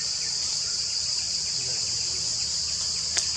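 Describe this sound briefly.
Steady, high-pitched chorus of insects buzzing without a break, with a few faint clicks here and there.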